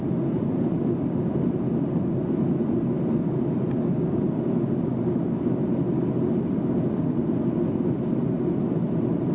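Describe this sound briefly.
Steady cabin noise of a Boeing 737-800 in cruise, heard from a window seat over the wing: an even, low rush of airflow blended with the drone of its CFM56-7B turbofans.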